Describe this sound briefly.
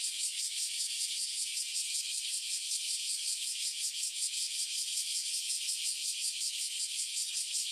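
Cicadas singing in chorus.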